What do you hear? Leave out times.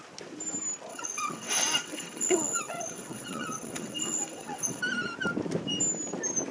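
Pedal paddle boat's drive squeaking with each turn of the pedals.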